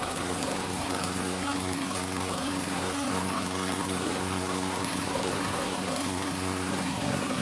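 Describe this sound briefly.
Poulan Pro walk-behind mower's small single-cylinder engine running steadily at a constant speed to warm up, running smoothly on fresh gas after its diesel-contaminated fuel was replaced.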